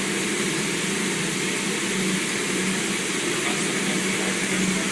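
Electrodynamic shaker test rig running with an electric car on its platforms: a steady machine drone with a strong low hum, no breaks or knocks.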